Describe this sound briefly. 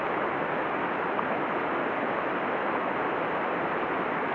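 A rocky mountain stream rushing over boulders and through riffles: a steady, even rush of running water.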